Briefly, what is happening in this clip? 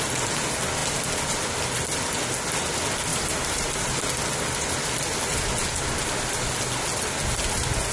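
Heavy rain falling steadily, an even hiss throughout.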